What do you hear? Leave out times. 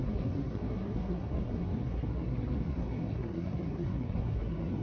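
Steady in-cabin noise of an Airbus A321neo airliner on its descent: an even rumble of engines and airflow.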